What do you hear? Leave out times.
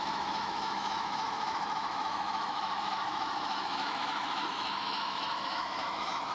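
HO-scale Bachmann Spectrum Milwaukee Road 10-wheeler model steam locomotive running, its Tsunami sound decoder playing steam locomotive sounds through the model's small speaker, over a steady low hum.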